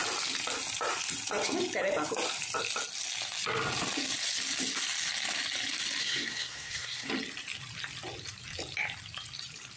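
Chopped onions sizzling as they fry in hot oil in a non-stick pan, stirred with a wooden spatula. A few short knocks come early, the sizzle swells about three and a half seconds in, and it dies down toward the end.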